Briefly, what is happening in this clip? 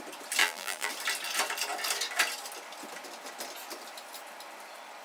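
Installation handling noise: a run of small clicks, taps and rattles as parts, cords and a stepladder are moved.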